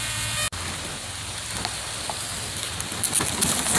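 Rustling and crackling of tall grass and weeds being pushed through on foot, with a quick cluster of crackles about three seconds in. Before that, a faint steady hum cuts off abruptly under a second in.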